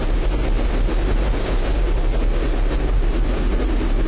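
Loud, steady roar of storm wind and driving rain, with deep rumbling wind buffeting on the microphone.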